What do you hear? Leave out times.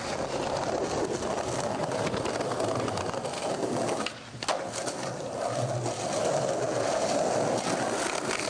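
Skateboard sounds.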